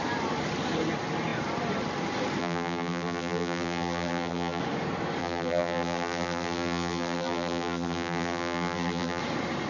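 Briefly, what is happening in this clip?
A boat under way at speed: its engine runs with a steady hum under the rush of wind and water along the hull.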